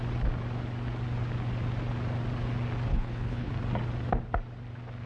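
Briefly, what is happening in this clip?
Steady hum and hiss of an old optical film soundtrack.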